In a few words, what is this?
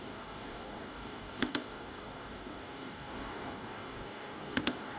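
computer mouse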